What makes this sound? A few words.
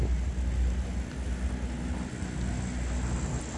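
vehicle engine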